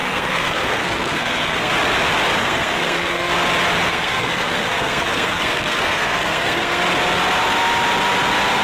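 Motorcycle ride heard through heavy, constant wind rush on the camera's microphone, which nearly drowns the motorcycle engine; the engine note is faintly heard, rising a little near the end.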